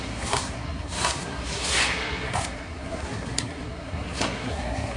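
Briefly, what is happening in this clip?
Trowel scraping and scoring grooves in a wet cement mortar bed, in short scattered strokes.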